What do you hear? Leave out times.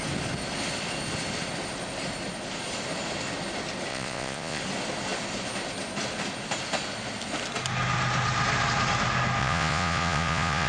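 A CSX coal train: hopper cars rolling along the rails with wheel clatter.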